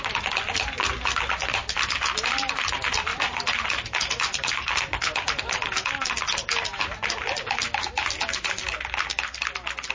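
Rapid run of scratchy squeaks and chirps from a handmade wooden twist bird call worked by hand, the wooden body rubbed against its screw. The squeaking stops about a second before the end, leaving a low rumble.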